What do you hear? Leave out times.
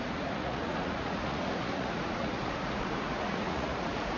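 Sea surf washing in over the sand of the shallows, a steady rushing hiss of breaking waves, with wind on the microphone.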